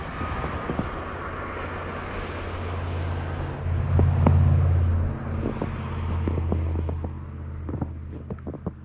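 A motor vehicle's engine drone that swells to its loudest about four seconds in and then fades away, as a vehicle passes, with scattered light crunches in snow.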